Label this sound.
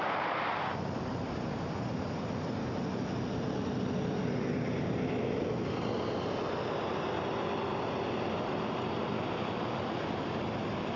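engine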